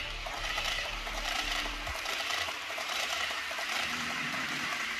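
H0-scale model double-deck passenger train running past close by: a steady rattling and clicking of its wheels on the model track, with the whir of its motor.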